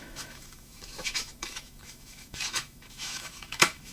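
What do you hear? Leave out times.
Plastic backstage passes and card sleeves being handled and slid together: faint scattered rustling and light clacks.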